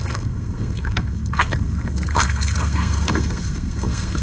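Steady wind rumble on the microphone, with scattered light clicks and knocks from handling aboard a fishing kayak.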